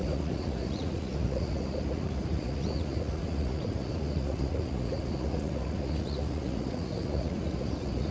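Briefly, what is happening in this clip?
Steady ambient noise: an even low rumble, with a faint, high, unbroken chirring of insects above it.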